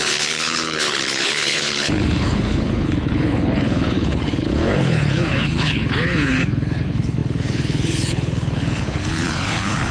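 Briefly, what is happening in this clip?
Motocross dirt bike engines revving up and down through the gears as riders go round a dirt track, in several short cuts.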